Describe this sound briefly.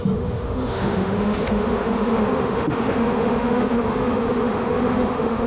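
Honey bee swarm buzzing as a dense, steady hum after being brushed off its cluster, with hundreds of bees in the air.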